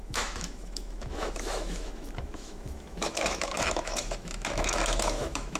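Plastic housing of a VW T4 instrument cluster being pried open: a dense run of sharp plastic clicks, snaps and scraping as its clips are levered and unlatched, busiest in the second half.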